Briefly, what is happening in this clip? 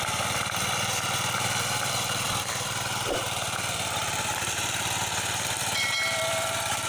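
S Raja walk-behind power tiller's small engine running steadily under load as it tills.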